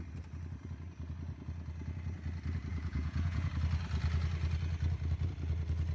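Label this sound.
motorcycle exhaust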